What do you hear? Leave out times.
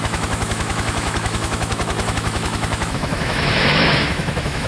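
Helicopter rotor beating fast and steadily overhead.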